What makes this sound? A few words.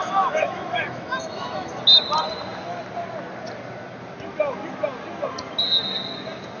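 whistle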